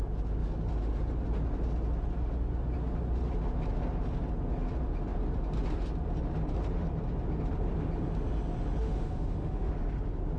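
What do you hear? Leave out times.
1972 Leyland Mini Van's 1.0-litre engine on a single SU carburettor, running steadily under way, heard from inside the cabin with road noise.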